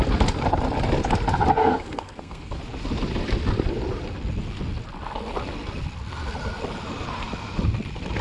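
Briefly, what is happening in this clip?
Wind buffeting a mountain bike rider's camera microphone over continuous tyre rumble, with irregular knocks and rattles as the bike rolls down a rough dirt trail.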